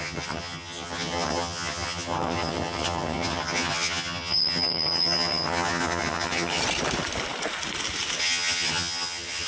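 Mountain bike rolling fast down a dirt forest trail: tyre noise over soil and leaves with clicks and rattles over bumps. About four and a half seconds in, a high-pitched brake squeal holds for about a second, from metal brake pads that squeal readily.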